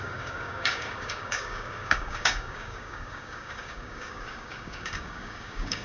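About eight sharp clicks and knocks, irregularly spaced, over a steady background hiss during an indoor airsoft game. The loudest pair comes about two seconds in.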